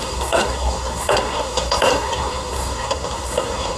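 Hand air pump of a Petromax-type pressure kerosene lantern being stroked to pressurise the fuel tank. Each stroke gives a sharp click: three strong ones about three quarters of a second apart, then fainter ones.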